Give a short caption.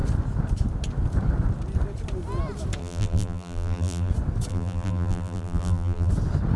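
Indistinct voices of people talking over a steady low rumble, with many short knocks and scrapes from spades digging into dry soil.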